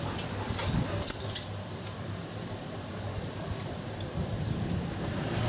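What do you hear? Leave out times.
Scattered light metallic clinks and clicks of a socket wrench and flywheel holding tool on a motorcycle engine's flywheel rotor and its centre nut.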